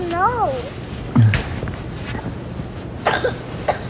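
A young child's high, wavering wordless vocal sounds, then a short cough-like sound about one and a half seconds in, and two brief noisy sounds near the end.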